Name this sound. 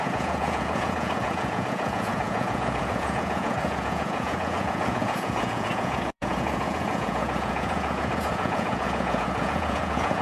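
conveyor engine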